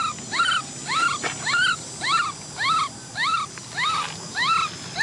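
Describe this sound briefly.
Baby macaque crying.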